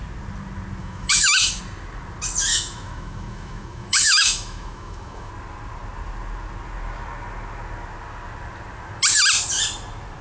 Off Main Street, Helperthorpe, Malton, UK - tawny owl fledglings ...
tawny owl fledglings ... two birds ... dpa 4060s in parabolic to SD 702 ...
England, United Kingdom, 20 July 2012, ~23:00